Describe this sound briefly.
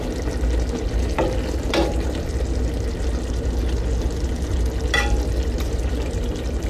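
Slotted metal spatula stirring a thick chicken, potato and cauliflower curry in a pot over a faint sizzle.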